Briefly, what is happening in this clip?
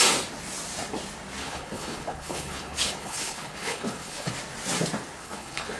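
Irregular soft knocks, clicks and rustling: a person moving about a small room and handling things off camera, over a faint steady hum.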